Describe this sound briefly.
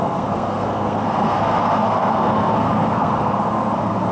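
Steady road and engine noise heard from inside a moving vehicle's cabin in traffic.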